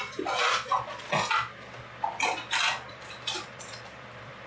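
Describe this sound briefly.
Wrapped trading-card packs being pulled out of a cardboard hobby box and set down on a stack.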